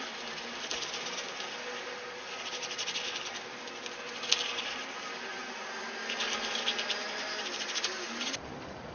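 Plastic squeeze bottle laying a line of white paste onto cloth, heard as a fast buzzy crackle in spells: loudest about three seconds in and again near the end, with one sharp tick about four seconds in. The sound is likely sped up along with the footage.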